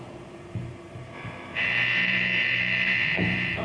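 Electric guitar amplifiers buzzing between songs: a steady low hum throughout, with a louder high buzz that comes in about one and a half seconds in and cuts off shortly before the end.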